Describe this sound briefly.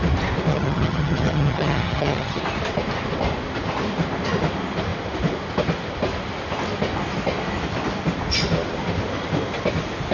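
A South Western Railway Siemens Desiro electric multiple unit passing over a low rumble.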